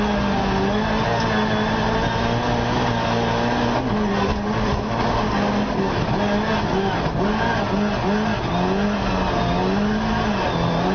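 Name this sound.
car engine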